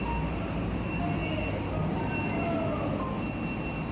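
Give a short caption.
Heavy truck tractor's diesel engine running in a ship's enclosed vehicle deck, under a loud steady din. A high beep repeats throughout, and several short squealing tones slide down in pitch over it.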